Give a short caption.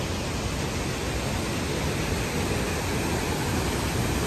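Waterfall and river rapids rushing steadily, a continuous even wash of falling water at constant level.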